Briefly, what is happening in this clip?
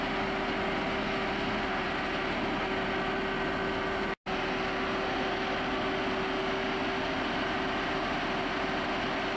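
Diesel engine of a Barko knuckleboom log loader running steadily under hydraulic load as it swings logs, with a constant whine over the engine note.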